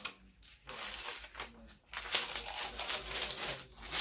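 Protective release sheet being peeled back off a sticky diamond painting canvas: a crinkling, rustling peel that grows louder about halfway through.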